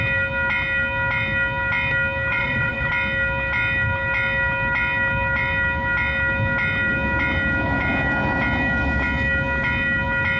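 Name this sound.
crossing bell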